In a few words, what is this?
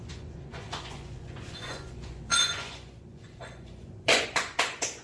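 power tool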